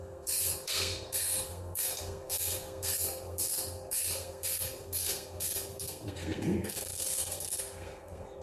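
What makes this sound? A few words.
ratchet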